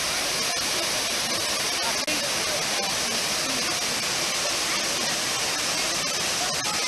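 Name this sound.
waterfall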